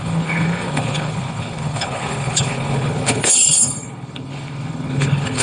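A steel wrench clanks once against engine metal a little past halfway, with a short bright ring. A few faint ticks and taps come before it, over a steady low hum.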